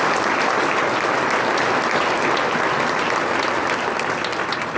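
Audience applauding, many hands clapping together, gradually fading toward the end.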